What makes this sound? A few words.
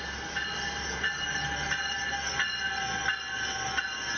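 train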